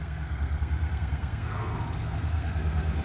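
Heavy diesel engine idling out of sight: a steady low rumble. A short falling tone comes about one and a half seconds in.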